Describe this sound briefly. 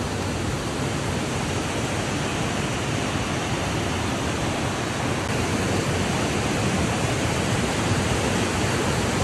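Waterfall.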